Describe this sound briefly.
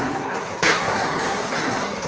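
Manual demolition of corrugated metal sheet fencing.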